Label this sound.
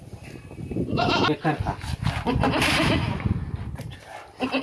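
goat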